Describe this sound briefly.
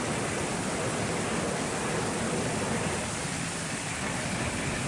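Mark VII ChoiceWash XT rollover car wash running its wash cycle: water spraying and spinning red cloth brushes scrubbing a car, a steady rushing hiss.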